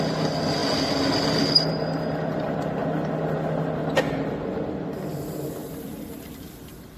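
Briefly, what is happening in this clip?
Centre lathe running with a steel bar turning between centres: a steady gear and motor hum.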